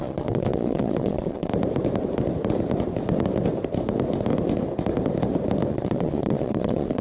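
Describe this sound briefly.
Aerial fireworks display firing a dense, continuous barrage: launches and shell bursts bang in rapid, overlapping succession with no pause.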